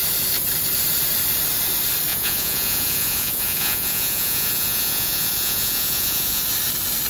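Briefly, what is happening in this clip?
AKJ1325F-2 fiber laser cutting machine cutting sheet steel: a steady, high hiss of the assist gas blowing from the cutting head's nozzle through the cut.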